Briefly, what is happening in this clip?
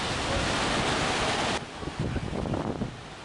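Ocean surf washing around waders, with wind on the microphone.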